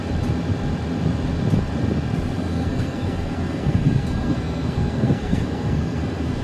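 Steady hum of an idling car engine, with soft, irregular swishes and scrapes of a snow brush pushing snow off the car.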